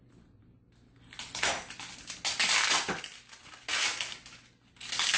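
Wrapping crinkling and tearing as it is cut with a knife and pulled off the grille of a stand fan, in four loud bursts starting about a second in.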